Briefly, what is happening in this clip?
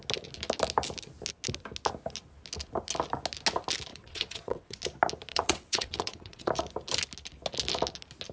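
Mahjong tiles clacking against one another on a felt mat, in a dense, irregular run of sharp clicks.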